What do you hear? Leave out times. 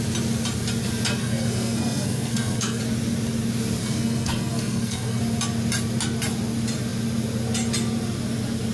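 Food sizzling on a hot hibachi griddle, with irregular sharp clicks of metal spatulas striking and scraping the cooking surface over a steady low hum.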